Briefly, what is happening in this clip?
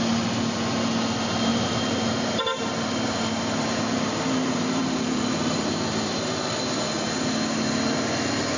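Heavy diesel truck engines working hard up a steep hairpin climb, a steady low drone throughout.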